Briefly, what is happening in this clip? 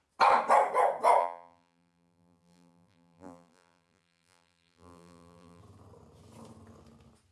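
Angry Boston terrier barking and growling.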